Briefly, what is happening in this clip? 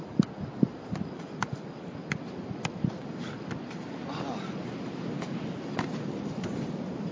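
A football being juggled, a series of irregular soft kicks and taps against a steady low rumble of outdoor noise.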